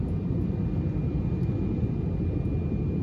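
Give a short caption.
Airbus A321 cabin noise on approach with flaps extended: a steady, dense low rumble of the engines and the airflow over the wing.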